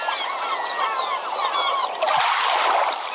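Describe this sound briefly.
A flock of birds calling, many short chirping calls overlapping, with two rushes of splash-like noise.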